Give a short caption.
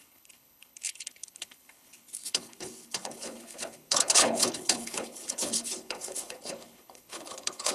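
Clinks, rattles and knocks of metal and plastic parts being handled while the air intake of an Onan generator is taken apart.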